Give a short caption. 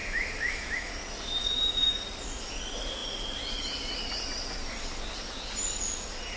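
Several birds calling over a steady background hiss and low rumble.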